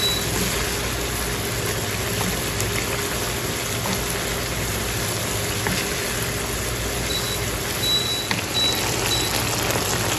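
Squid adobo sauce simmering in a pan on the stove, a steady bubbling with faint small pops, stirred now and then with a wooden spatula, over a steady low hum.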